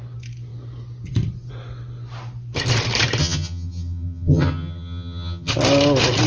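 Die-cast metal toy cars clattering and rattling against each other as a hand rummages through a plastic bin full of them, in bursts, with one sharp knock about halfway through.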